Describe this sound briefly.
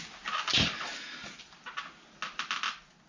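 Knife trimming strips of flesh from a raw coyote hide: a run of short, sharp, irregular clicks and snicks.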